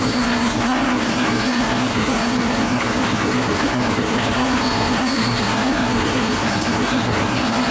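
Steady rain noise with occasional sharper drop ticks, over a continuous low steady tone.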